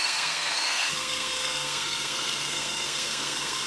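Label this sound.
saw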